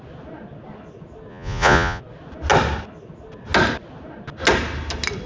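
A hammer striking the metal striking cap of a Milwaukee bevel-edge chisel, driving the blade into a wooden block: five sharp strikes about a second apart, starting about one and a half seconds in, with a couple of lighter clicks near the end.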